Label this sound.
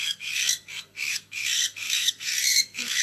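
cockatiel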